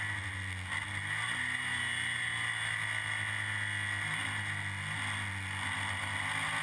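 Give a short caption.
Classic BMW racing sidecar outfit's engine running hard, heard from on board. The engine note steps up and down abruptly several times with gear changes, over constant wind rush.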